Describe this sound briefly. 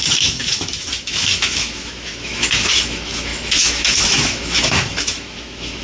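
A dachshund playing with a tennis ball inside a plastic laundry basket, pushing the basket about on a vinyl floor: irregular scrapes, knocks and rattles of plastic on the floor, coming in clusters with short lulls between.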